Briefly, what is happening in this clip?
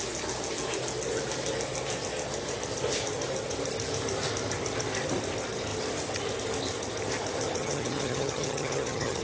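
Homemade pulse motor built on a microwave-oven transformer, running steadily: its magnet rotor spins on a bearing while a magnetic switch pulses the coil.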